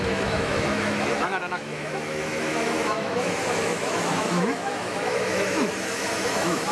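Indistinct voices over a steady background noise: dining-room chatter with no clear words.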